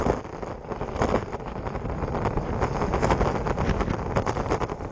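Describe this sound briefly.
Wind rushing over the microphone of a handlebar-mounted camera on a moving road bike, with tyre and road noise and frequent short rattles and knocks as the bike rolls over the rough road surface.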